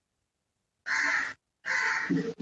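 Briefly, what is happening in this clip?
A crow cawing.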